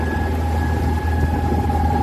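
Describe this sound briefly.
Open tour boat's engine running steadily under way.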